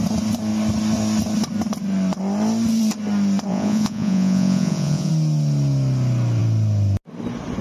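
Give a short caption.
Peugeot 208 GTi's 1.6 turbo four-cylinder engine held at high revs.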